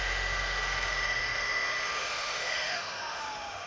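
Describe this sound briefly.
Electric rotary polisher with a foam waffle pad buffing boat gel coat with Meguiar's polish: a steady motor whine whose pitch shifts in steps several times as the speed is changed.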